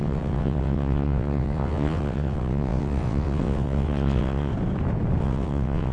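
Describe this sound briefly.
Steady wind noise buffeting the camera microphone on a moving scooter, the engine and road noise lost beneath it.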